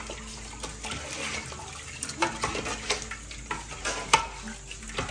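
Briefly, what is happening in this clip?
A metal skimmer and ladle stirring palm-oil soup in a metal pot: repeated scrapes and knocks of the spoon against the pot wall, irregular throughout.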